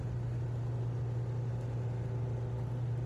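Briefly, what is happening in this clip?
Vehicle engine and road noise heard from inside while riding. The steady engine hum shifts up and down in pitch a few times.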